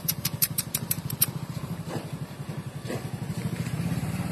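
An engine running at idle, a steady low pulsing hum. A quick run of about nine sharp, high clicks sounds over it in the first second and a half.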